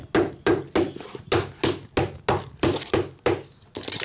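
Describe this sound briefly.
Cobbler working a leather shoe by hand.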